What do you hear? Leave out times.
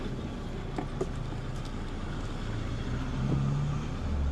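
Car engine and road noise at low speed, heard from inside the cabin as a steady low rumble.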